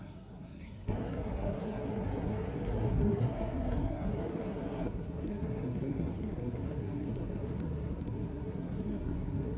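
Steady engine and road hum of a moving tour vehicle, starting abruptly about a second in after a quieter background, with a brief low bump a couple of seconds later.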